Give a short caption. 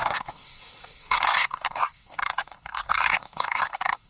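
A flock of demoiselle cranes calling.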